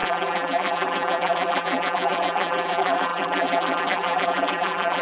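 Air-jet loom weaving denim at full speed: a loud, steady, rapid and even clatter as each weft pick is beaten up, in a shed full of running looms.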